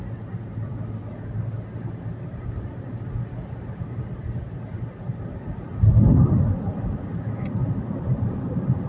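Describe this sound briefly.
Car cabin noise while driving.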